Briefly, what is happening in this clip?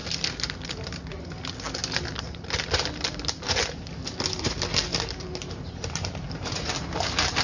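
A metal spoon clinks and knocks against a bowl.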